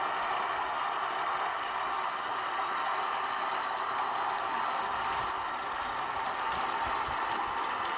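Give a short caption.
Diesel locomotive running steadily as a freight train passes.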